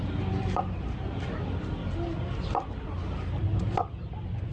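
Cleaver chopping pumpkin on a wooden cutting board: four sharp knocks, a second or two apart.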